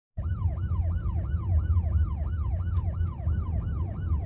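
Emergency vehicle siren in fast rising-and-falling sweeps, about four a second, over a low rumble; it cuts in suddenly about half a second in.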